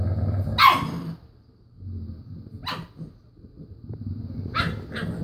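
A dog growling low and steadily, breaking into a sharp bark about a second in, followed by four more short, sharp barks spread over the next few seconds.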